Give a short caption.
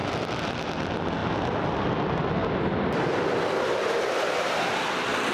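Jet noise from U.S. Air Force Thunderbirds F-16 fighter jets flying overhead: a loud, steady rushing sound whose tone slowly shifts as the jets move.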